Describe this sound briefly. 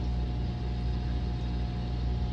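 Steady mechanical hum of reef aquarium equipment (pumps and water circulation), with a thin constant tone running above the low drone.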